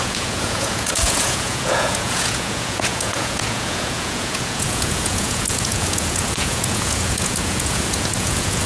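A chunk of wood thrown down onto snowy brush lands with one thump about half a second in, followed by a few light snaps of twigs. Later a campfire crackles with small scattered pops.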